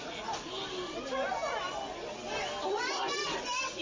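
Indistinct chatter of children and other visitors in a large room, with a child's high voice louder near the end.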